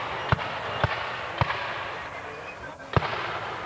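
Scattered shots from flintlock muskets firing black-powder blanks: about five sharp, separate reports, irregularly spaced, with a longer pause before the last one. The shots sound over a steady noisy background.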